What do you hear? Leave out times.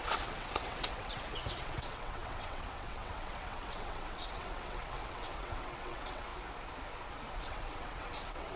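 A chorus of insects giving off one steady, high-pitched drone, over faint outdoor background hiss.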